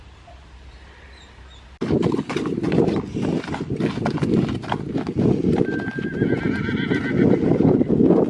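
A horse's hooves clip-clopping at a walk on a hard dirt track as it is led in hand for a lameness check, starting about one and a half seconds in, with wind rumbling on the microphone. A horse whinnies briefly, wavering, a little past halfway.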